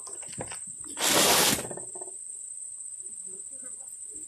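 A brief rustling scrape of handling noise, a bit over a second in and lasting under a second, over a steady high-pitched whine.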